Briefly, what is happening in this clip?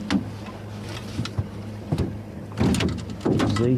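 Irregular knocks, rattles and thrashing bursts as a freshly landed fish flops in a landing net against the boat while it is handled, over a steady low hum.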